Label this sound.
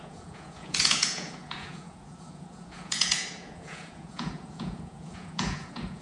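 torque wrench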